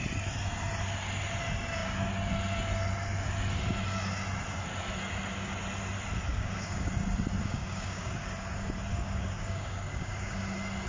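Combine harvesters running while harvesting rice: a steady engine drone with an even low hum.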